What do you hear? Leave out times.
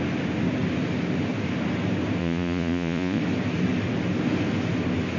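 Steady industrial noise of a lead-smelting rotary furnace plant at work: the furnace burner firing and the fume-extraction fans running, a constant low hum under a broad rushing sound.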